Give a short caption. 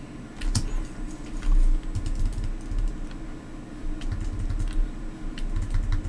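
Scattered clicks of a computer keyboard and pointing device during desk work, with soft low thumps in irregular patches over a steady low hum.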